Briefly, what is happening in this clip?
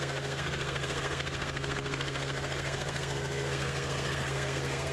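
Robinson R44 helicopter running steadily close by: a continuous engine and rotor drone.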